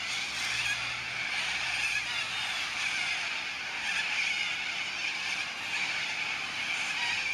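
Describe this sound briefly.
A large flock of cockatoos screeching at once in a dense, unbroken chorus from the treetops, the evening gathering at their roost trees.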